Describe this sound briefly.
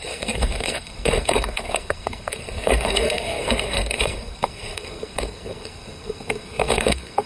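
Irregular muffled knocks, taps and scraping against an action camera's housing as it is handled and turned on the helmet. A few louder bumps stand out, and a faint low rumble comes and goes.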